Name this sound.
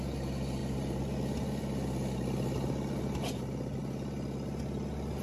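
tractor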